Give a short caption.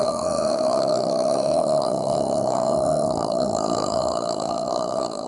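A man's voice imitating vocal fry.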